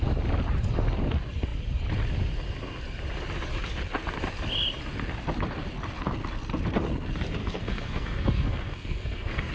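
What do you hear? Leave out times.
Downhill mountain bike ridden fast over rough trail: steady wind buffeting on the action-camera microphone, with a constant rattle and many short knocks from the bike over rocks and roots.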